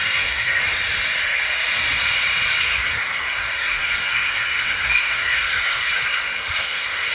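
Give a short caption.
Embraer Phenom 300E light jet's twin turbofan engines roaring at takeoff power.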